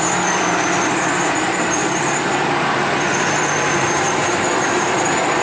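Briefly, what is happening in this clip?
G scale model trains running on track, their metal wheels rolling with a continuous high squeal that wavers in pitch.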